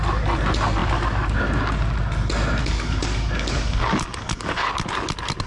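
Paintball markers firing a quick string of sharp pops, starting about four seconds in, over a steady low rumble on the microphone.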